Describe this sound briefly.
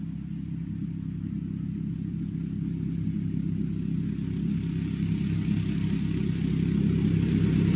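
Snowmobile engine running as it approaches over the snow, growing steadily louder.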